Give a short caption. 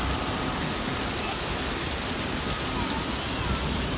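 Steady city street ambience: a low traffic rumble under an even hiss.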